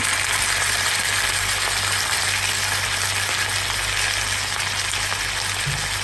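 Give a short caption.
Chicken pieces sizzling steadily as they fry in a nonstick pan, with a few light spatula knocks.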